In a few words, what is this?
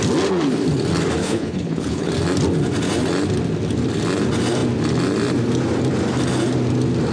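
race car engine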